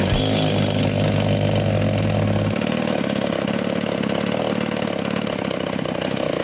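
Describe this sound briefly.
Two-stroke chainsaw engine rigged as a boat motor, running at high revs with a steady buzz.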